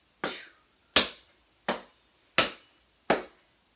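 Hands popping against a basketball as it is passed hand to hand around one leg: six sharp slaps, about one every three-quarters of a second.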